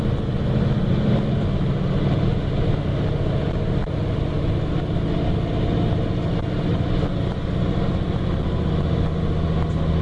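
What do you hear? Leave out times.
Coach engine and drivetrain heard from inside the bus's cabin while it is under way, a steady running note.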